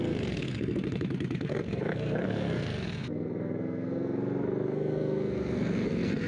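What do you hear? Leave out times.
Indian Scout's V-twin engine, loud through a Dean Speed Rampage slip-on exhaust, revved again and again in quick blips.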